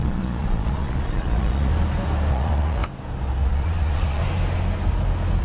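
Road traffic: cars driving past on a busy street, a steady heavy low rumble. A sharp click about three seconds in.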